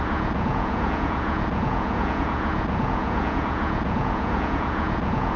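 Steady noise of road traffic.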